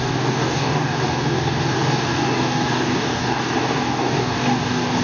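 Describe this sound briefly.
Diesel engine of a tanker truck bogged in deep mud, running steadily.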